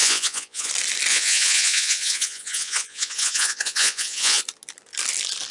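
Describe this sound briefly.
Crinkly plastic wrapping of Panini Select trading card boxes and packs being torn open and crumpled.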